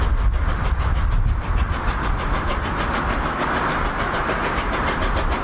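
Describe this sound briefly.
Steam-hauled passenger train running away along the line: a steady rolling rumble from the coaches on the rails, with a fast, even pulsing.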